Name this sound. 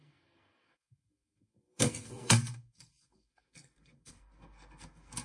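bench handling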